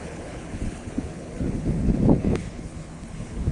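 Strong wind buffeting the microphone: a gusty low rumble that swells and falls, loudest a little past halfway.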